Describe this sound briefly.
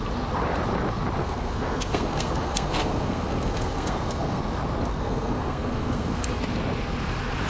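Steady wind rush on the microphone, with tyre noise from a road bike descending at speed.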